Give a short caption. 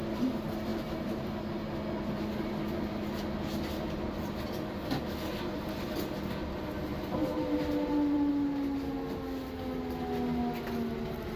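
Solaris Trollino 12 trolleybus's Emit STDa 280-6B electric traction drive whining with several steady tones over road rumble as it runs at an even speed.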